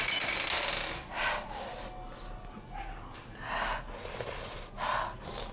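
A brief metallic clatter with ringing right at the start, like something small and metal being knocked or dropped. It is followed by a woman's heavy, pained breathing, several hard breaths and gasps, from the burn of a Carolina Reaper pepper.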